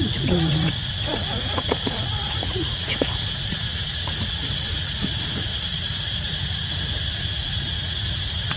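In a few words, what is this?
insects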